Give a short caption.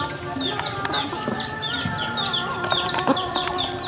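A flock of young chickens clucking and peeping while they feed, with many short high peeps. Bursts of quick tapping come from beaks pecking feed from a plastic pipe trough.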